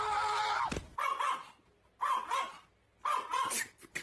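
A long, steady pitched sound that stops about half a second in, then a pet animal's short cries, often in quick pairs, about once a second.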